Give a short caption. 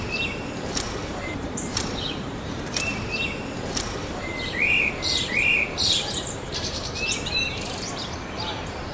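Park ambience: a steady low background hum with songbirds chirping and calling again and again, short chirps and a few rising whistles.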